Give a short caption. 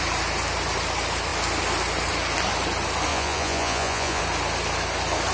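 Canal water rushing steadily in a fast, turbulent flow.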